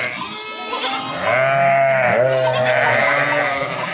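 A flock of sheep bleating, several calls overlapping one another, the loudest about one and a half seconds in.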